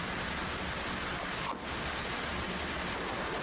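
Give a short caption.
Steady rushing noise, like hiss or static.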